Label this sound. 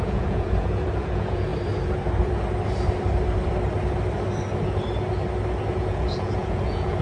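background rumble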